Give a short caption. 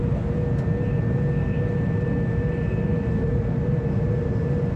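Inside a V/Line VLocity diesel multiple unit running at speed: a steady rumble of wheels on the track and the train's running noise.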